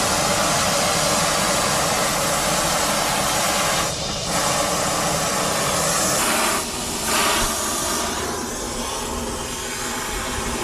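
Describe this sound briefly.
Oxy-acetylene brazing torch flame hissing steadily, used to braze a leak repair on a copper refrigerant line.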